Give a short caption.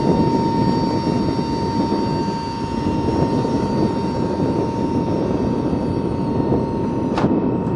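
Lockheed C-130H turboprop transport running on the ground.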